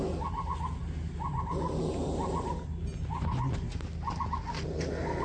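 A bird calling repeatedly: a short, rapid trill of four or five notes, repeated about once a second.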